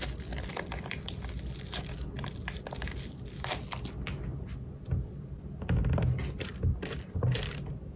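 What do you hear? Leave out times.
Hands squishing and kneading slime, giving a fine crackle of many small clicks and pops that comes thicker in patches.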